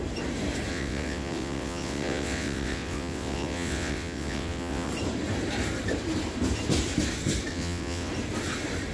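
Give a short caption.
Loaded coal hopper cars of a freight train rolling past: a steady rumble of steel wheels on rail.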